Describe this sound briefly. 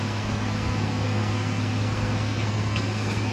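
Steady low machine hum with a constant drone, unchanging throughout.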